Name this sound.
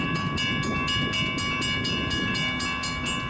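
train horn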